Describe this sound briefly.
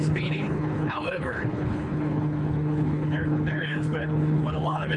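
Porsche Cayman S engine running steadily at highway speed, heard inside the cabin.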